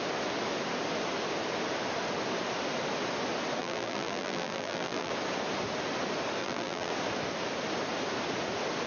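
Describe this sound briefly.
Steady rushing of flowing river water, an even noise that does not change.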